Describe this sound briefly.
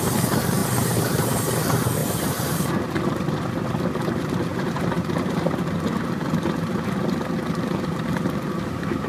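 1966 Philco washing machine starting up and running steadily, its motor humming under the churn of water swirling in the tub.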